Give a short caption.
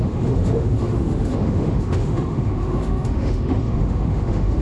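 Running sound inside a Nankai 1000 series electric train car between stations: a steady, loud wheel-on-rail rumble with occasional clicks.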